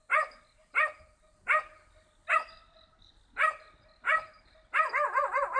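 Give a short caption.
Small dog barking.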